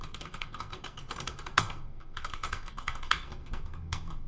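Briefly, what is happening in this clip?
Typing on a computer keyboard: quick, irregular runs of key clicks broken by short pauses.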